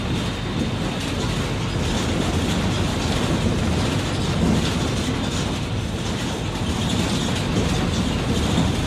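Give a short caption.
Mercedes-Benz OM-924 LA four-cylinder inline turbodiesel of an OF-1722M city bus running while the bus drives, its engine note shifting up and down in pitch, with steady rattling and clatter from the bus body.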